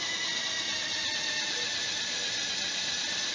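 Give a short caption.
Small electric motors and plastic gearing of a remote-controlled Lego Technic bulldozer whining in several runs.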